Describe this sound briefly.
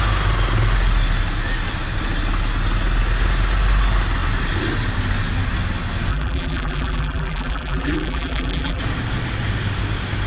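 A 1974 Honda XL250's single-cylinder four-stroke engine running steadily, mixed with the rumble of the surrounding car traffic.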